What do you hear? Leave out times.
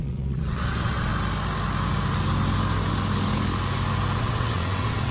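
Battery-powered handheld saw with a long blade running and cutting into the foam of a 3D archery target. A steady motor hum runs throughout.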